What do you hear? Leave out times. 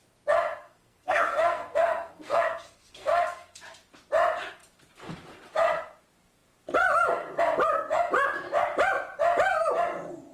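Pug mix dog barking over and over in short, sharp barks, often several in quick succession with brief pauses between runs: alarm barking at a stranger at the door.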